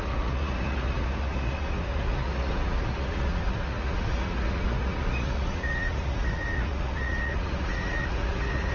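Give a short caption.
2007 Kenworth dump truck's diesel engine running.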